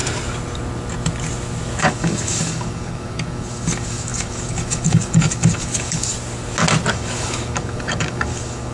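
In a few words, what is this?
hand tools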